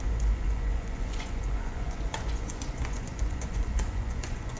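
Typing on a computer keyboard: irregular, scattered key clicks, over a low steady hum.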